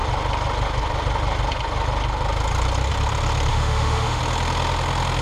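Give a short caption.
Piper Cub's engine and propeller running at low power, heard close up beside the cowling.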